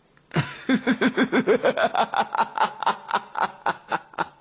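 A person laughing hard in a fast run of short bursts, about six a second. It starts about half a second in and runs on for roughly four seconds.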